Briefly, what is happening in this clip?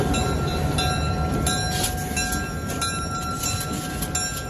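Diesel-electric locomotive passing close by at slow speed with passenger coaches in tow: its engine drones steadily.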